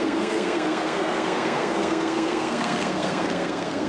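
Engines of a pack of dirt-track race trucks running at speed together around the oval, a loud, steady drone of several engines blended into one.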